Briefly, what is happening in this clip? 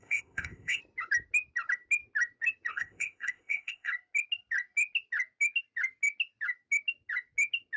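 Yellow-vented bulbul (trucuk) calling.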